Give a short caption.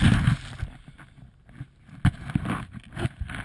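Snowboard sliding and scraping through powder snow, with wind and handling noise rushing over an action camera's microphone.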